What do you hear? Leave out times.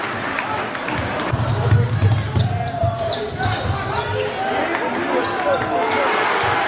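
Game sound in a gymnasium during a basketball game: a basketball dribbled and bouncing on the hardwood court, with crowd voices and chatter throughout.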